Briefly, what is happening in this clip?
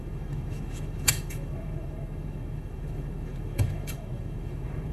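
Metal tailor's scissors snipping: a scatter of short, sharp clicks.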